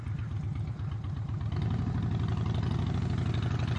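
A vehicle engine running steadily with a rapid low beat, growing a little louder about two seconds in.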